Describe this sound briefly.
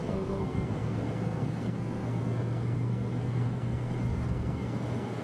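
Cabin noise inside a Boeing 777-200 airliner taxiing to the runway.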